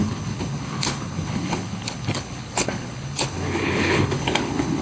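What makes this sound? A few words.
IC pins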